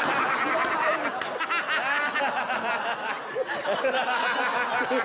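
A group of people laughing and shouting over one another, with hand claps in the first second or two.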